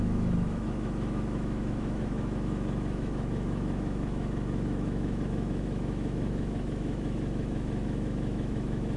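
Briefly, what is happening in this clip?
Car engine idling, heard from inside the cabin as a steady low hum.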